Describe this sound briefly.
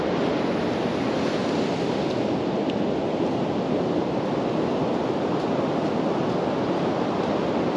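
Surf breaking along a sandy sea beach, mixed with wind on the microphone: a steady rushing noise.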